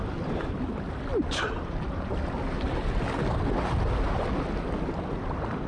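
Wind buffeting the microphone and harbour water sloshing against rocks, with a short sharp noise about a second in.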